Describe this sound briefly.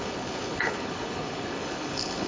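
Glass reagent bottles being handled on a lab bench: a few short, sharp clinks and knocks as a bottle is set down and capped.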